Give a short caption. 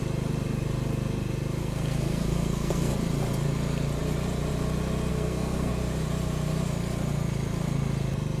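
Motorcycle engine running steadily at low road speed on a rough dirt and gravel track, with a few faint clicks.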